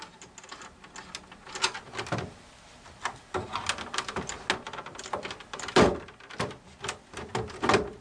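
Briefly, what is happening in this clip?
Plastic rear cover of an HP Pro 3420 all-in-one computer being pried and worked loose: an irregular run of clicks, snaps and knocks as its latches give and the panel is handled.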